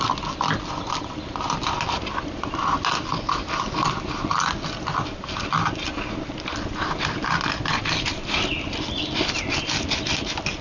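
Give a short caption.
Knife cutting fish fillets on a wooden cutting board.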